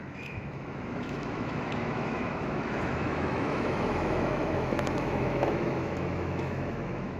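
A passing motor vehicle: a rushing noise with a low rumble that swells over the first few seconds and fades again near the end.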